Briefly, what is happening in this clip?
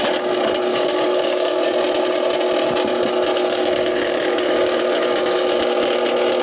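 A drill press running steadily with a constant motor hum while its twist bit bores hole after hole through three-quarter-inch plywood, adding a rough scraping of wood being cut. The press is powered through an inverter from an ultracapacitor pack.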